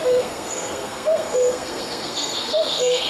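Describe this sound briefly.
Western capercaillie cock singing in a tree.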